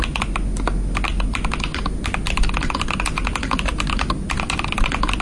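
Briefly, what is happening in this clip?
Continuous typing on a Scarlet TKL mechanical keyboard with Jwick Black linear switches lubed with Krytox, a POM plate in an O-ring mount and PBT keycaps.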